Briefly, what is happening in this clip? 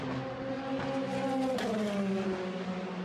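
Race car engines running in the pit lane, the engine note rising and falling again and again as cars rev and pass.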